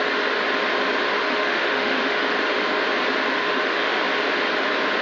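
Rally car at speed heard from inside its cabin: a steady drone of engine, wind and tyre noise, the engine holding constant revs.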